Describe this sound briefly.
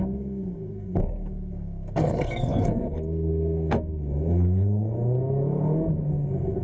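Car engine heard from inside the cabin, running and revving up and down as the car drives off.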